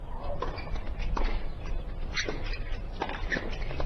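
Tennis ball struck by rackets in a doubles rally: a serve and then four sharp hits, each about a second apart.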